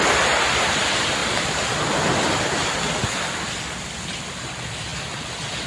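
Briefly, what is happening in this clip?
Surf on a sandy beach.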